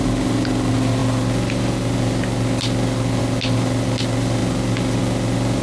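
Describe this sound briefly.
Steady low machine hum made of several fixed tones, with a scattering of sharp clicks.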